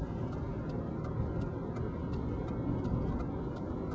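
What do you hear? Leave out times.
Steady road and engine noise heard from inside the cabin of a moving car: a low, even rumble of tyres and motor.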